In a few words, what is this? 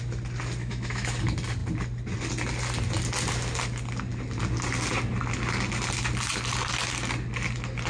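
packaging wrapper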